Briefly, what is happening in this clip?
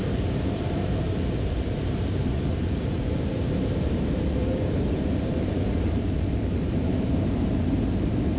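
Sonny's car wash tunnel air dryers blowing, a steady heavy rush of air heard from inside the car's cabin, deep and even and growing slightly louder over the stretch.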